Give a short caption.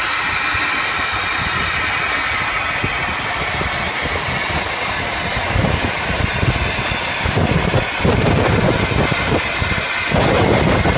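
Portable CNC plasma cutter's torch cutting through metal plate: a loud, steady hiss from the plasma arc.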